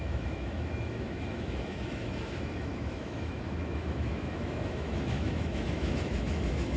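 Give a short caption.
Autorack freight cars rolling past close by: a loud, steady rumble of steel wheels on rail with occasional sharp clicks and a faint high steady squeal.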